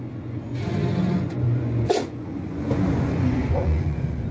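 Cordless drill driving screws into 15 mm MDF panels, its motor running in two spells of a few seconds each. A single sharp knock about two seconds in.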